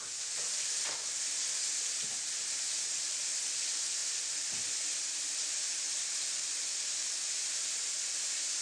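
Steady high hiss with a few faint knocks and taps, about one, two and five seconds in, from work on an old drop-in bathroom sink that has been pried up from a laminate countertop.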